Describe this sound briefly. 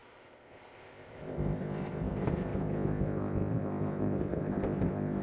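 Rocket launch.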